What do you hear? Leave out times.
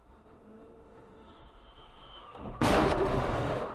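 Car crash heard from inside a car through a dash camera: faint road noise with a steady light ticking, a brief high squeal.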